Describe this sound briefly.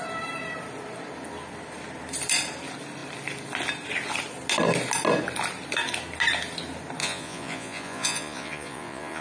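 Metal spoon clinking and scraping against a glass bowl while stirring and scooping a thick kaolin-clay mixture with chalk pieces.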